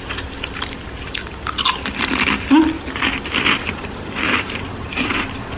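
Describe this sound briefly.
A person chewing a mouthful of food.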